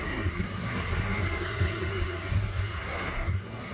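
Dirt bike engine running hard under throttle while riding a dirt track, with a steady rush of noise. The engine note holds, dips about two and a half seconds in, then climbs again.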